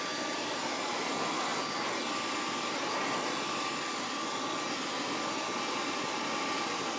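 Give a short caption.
Black & Decker BV2500 corded electric leaf blower running steadily, a loud rushing air noise over a steady motor whine.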